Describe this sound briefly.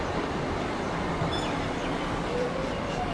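Steady distant city traffic noise heard from high above the streets.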